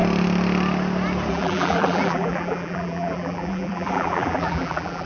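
An engine running steadily, its low hum fading out about three and a half seconds in, over a wash of waves, wind and distant voices.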